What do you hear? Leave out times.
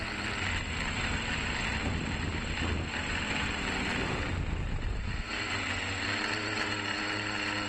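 Electric motors and propellers of a quadcopter in flight, heard from its onboard camera: a steady buzzing whine whose pitch wavers up and down as the throttle changes.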